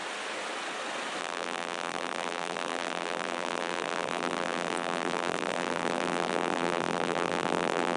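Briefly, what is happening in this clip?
Fast river rushing over rocks in whitewater rapids: a steady, unbroken wash of water.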